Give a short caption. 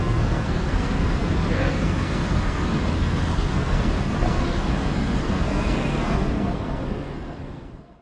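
Road traffic and people talking at a covered airport curbside: vehicles idling and passing under a concrete overpass, with voices in the background.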